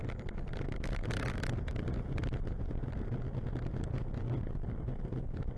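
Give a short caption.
Heavy wind buffeting and road rumble on a handlebar-mounted action camera's microphone while cycling, with a few sharp knocks from bumps in the road.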